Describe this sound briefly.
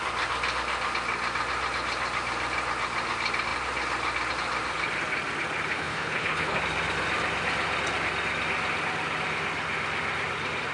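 Old Chevrolet pickup truck's engine idling steadily in freezing weather.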